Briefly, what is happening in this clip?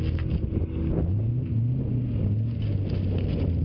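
Lexus SC400's V8 revving up and down through a drift, heard from inside the cabin.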